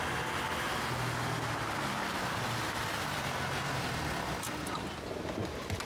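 A Mercedes-Benz sedan driving slowly on a wet street and pulling up: steady engine and tyre noise, with a few sharp clicks near the end.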